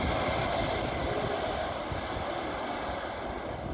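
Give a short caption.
Boeing 767 twin jet engines on landing approach and touchdown: a steady jet roar with a high engine whine.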